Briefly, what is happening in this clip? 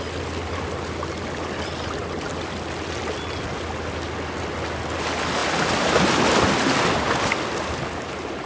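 Ocean waves breaking and washing over a rock shelf.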